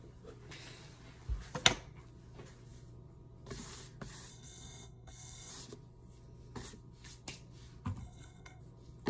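Handling noises: rustling and hands sliding over a cardboard box lid, with a few sharp knocks as things are set down, the loudest about one and a half seconds in.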